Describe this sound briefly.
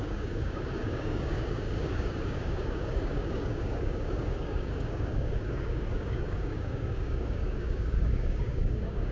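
Steady rushing wash of ocean surf breaking on a rocky shore, with wind buffeting the microphone in a low rumble.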